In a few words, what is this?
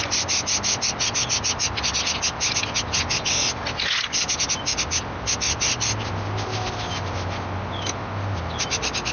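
spray can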